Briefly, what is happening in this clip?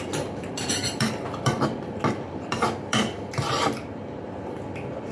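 Metal spoon clinking and scraping against a soup bowl, with eating sounds, heard as an uneven string of short clicks and clinks.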